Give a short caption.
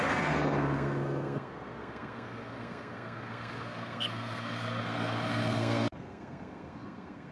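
Motor vehicles running and passing on a road, their engine noise swelling and fading several times, with voices in the mix.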